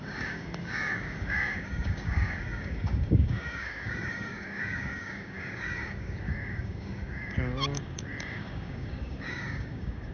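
Ringneck parrot giving a long run of repeated calls, about two a second, with one steeply rising call about seven and a half seconds in.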